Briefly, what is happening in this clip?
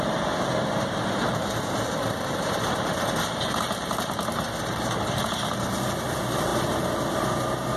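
Volvo B7TL double-decker bus's 7.3-litre diesel engine running steadily.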